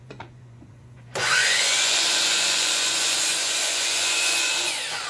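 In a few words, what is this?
miter saw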